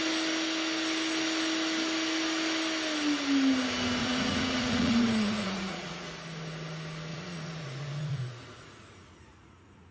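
Small air-cooled CNC router spindle running at 20,000 RPM: a steady whine over the rush of air from the cooling fan on its top. About two and a half seconds in it is turned down in steps, the whine falling in pitch and the fan noise fading, until it winds down to a stop near the end.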